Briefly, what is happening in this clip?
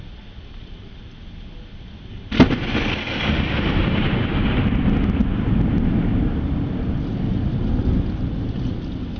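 Heavy rain falling through a thunderstorm, with low thunder rumbling on and off.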